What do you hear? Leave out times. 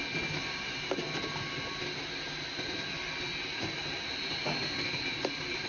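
Deric laundry soap bar cutting machine running steadily, with a thin steady high whine over the machine noise.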